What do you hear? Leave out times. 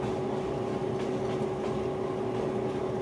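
DQ class diesel locomotive running steadily while hauling a loaded ore train, heard from inside the cab: a steady engine drone over the rumble of wheels on the rails.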